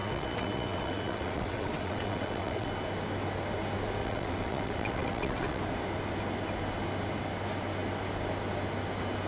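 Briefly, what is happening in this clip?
Steady flight-deck noise of a Boeing 747-400ERF while taxiing: a constant rush of air-conditioning and idling-engine noise, with a steady low hum and a thin high whine.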